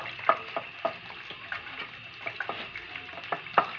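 Ghee heating in a frying pan, crackling with irregular sharp pops over a faint sizzle; the pops come thick at first, thin out in the middle, and pick up again near the end.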